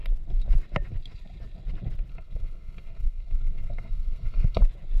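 Mountain bike riding fast down a bumpy dirt trail, heard from a chest-mounted GoPro: irregular rattles and knocks of the bike over roots and bumps, with sharper knocks about a second in and near the end, over a steady low rumble of wind and trail noise on the microphone.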